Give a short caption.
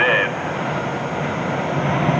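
Engines of a multi-engine modified pulling tractor running at the line, with one engine hard to start.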